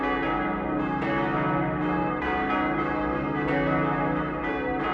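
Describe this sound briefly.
Full peal of a five-bell church ring, the bronze bells tuned D♭, E♭, G♭, A♭ and B♭, swinging in the towers. Their strokes overlap continuously and hum on.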